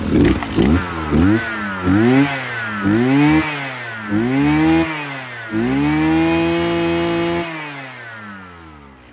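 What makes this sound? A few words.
brush cutter engine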